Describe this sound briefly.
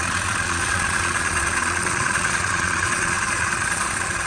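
Sixteen-cylinder swash-plate hot-air Stirling engine model running on its butane burner: a steady mechanical whirr from the pistons and spinning propeller.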